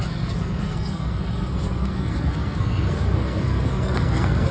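Steady low rumble of street background noise, chiefly road traffic.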